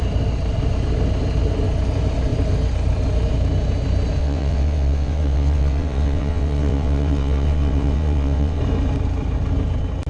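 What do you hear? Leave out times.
Piper PA-28 Warrior's four-cylinder Lycoming engine and propeller droning steadily, heard from inside the cockpit.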